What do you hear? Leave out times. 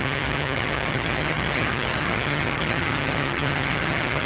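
Steady, even rain hiss.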